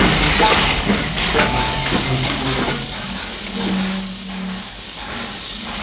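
Passenger train pulling into a station: wheels clattering and a hissing rush that fade as it slows. A couple of low steady tones sound midway.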